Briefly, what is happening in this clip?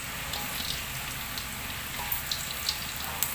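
Salted fish frying in hot oil in a wok: a steady sizzle with scattered pops and crackles.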